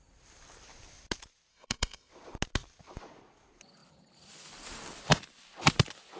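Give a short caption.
Two hunters' shotguns firing a rapid string of shots at an incoming duck, in two bursts.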